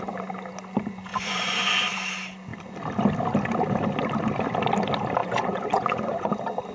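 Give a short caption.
Scuba diver breathing through a regulator underwater: long bubbling exhalations, with short hissing inhalations in between. A steady low hum runs underneath.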